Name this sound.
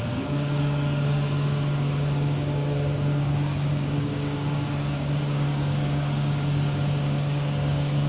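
table saw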